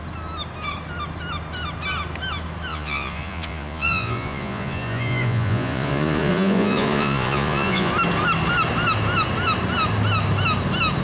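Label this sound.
car engine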